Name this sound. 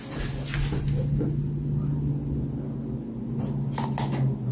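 hum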